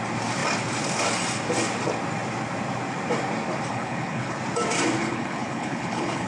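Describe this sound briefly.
Demolition clearing-out: irregular metallic clanks and scraping knocks as debris is worked out of a building opening and into a skip, over a steady background hum.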